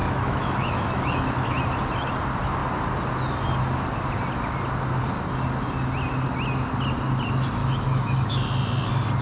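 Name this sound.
engine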